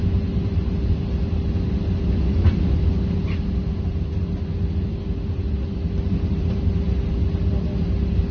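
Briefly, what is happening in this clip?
Steady low rumble and hum inside a parked airliner's cabin.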